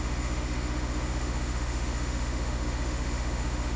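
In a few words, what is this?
excavator engine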